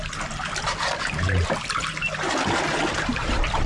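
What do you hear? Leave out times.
Seawater trickling and lapping among shoreline rocks.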